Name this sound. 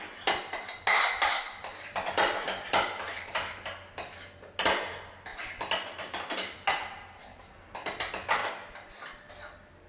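spoon and bowl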